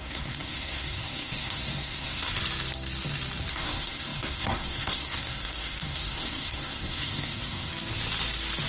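Pieces of steamed octopus tentacle sizzling in hot oil in a non-stick frying pan, being seared to crisp the outside. A metal fork turns them over, with a few sharp clicks against the pan.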